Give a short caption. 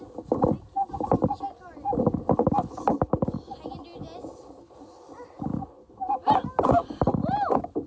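A child's voice, indistinct and muffled, with on-and-off vocal sounds and exclamations, mixed with short knocks and rustles.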